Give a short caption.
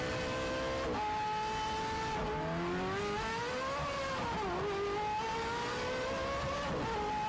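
Porsche Carrera GT V10 accelerating, its note rising steadily.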